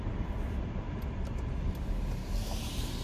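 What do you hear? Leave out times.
A car being driven, heard from inside the cabin: engine and road noise continue throughout.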